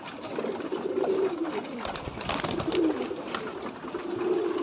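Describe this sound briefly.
Several domestic pigeons cooing over one another in a continuous low warble.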